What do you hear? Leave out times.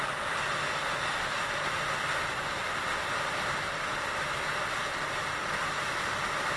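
Steady rush of wind and road noise on the microphone of a Honda CBR125R motorcycle riding at speed, with the bike's single-cylinder engine running underneath.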